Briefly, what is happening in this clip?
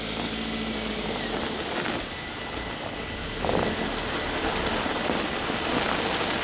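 Geely SC7 sedan's 1.8-litre four-stroke petrol engine running quietly at low revs as the car rolls slowly over snow, with a few faint clicks.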